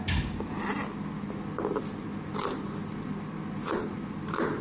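Kitchen knife chopping on a cutting board: four sharp, separate strokes at uneven spacing, about a second apart, over a faint steady hum.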